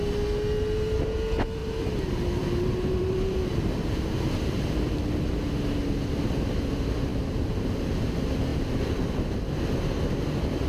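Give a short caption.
Sport motorcycle ridden hard at high revs, its engine note buried in heavy wind rush on the camera.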